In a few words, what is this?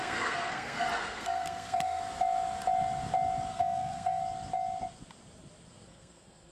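crossing bell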